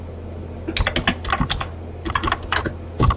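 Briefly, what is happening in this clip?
Computer keyboard being typed on in three short bursts of faint clicks, with a low steady hum underneath.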